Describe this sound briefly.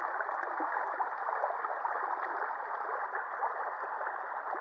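Shallow river water flowing and gurgling close to the microphone, a steady rushing.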